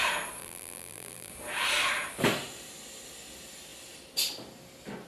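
Milltronics VM30 automatic tool changer and spindle doing a tool change: two bursts of air hissing, the second followed straight away by a sharp clack, then a lighter click near the end.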